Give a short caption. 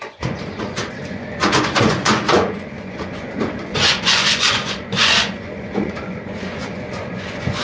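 Steel drywall knife scraping joint compound across plasterboard joints in many short, sharp strokes.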